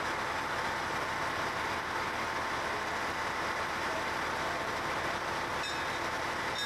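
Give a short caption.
A vehicle engine idling, an even, unbroken drone with a constant hum.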